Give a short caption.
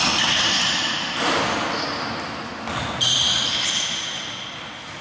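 Basketball bouncing on a hardwood court during play, with players' indistinct voices in the gym hall.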